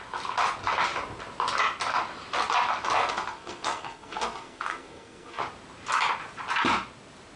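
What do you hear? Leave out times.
A Magic: The Gathering deck being shuffled by hand.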